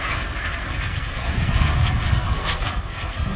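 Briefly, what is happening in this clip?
RC model jet's turbine engine flying past.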